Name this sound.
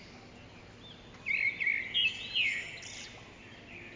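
bird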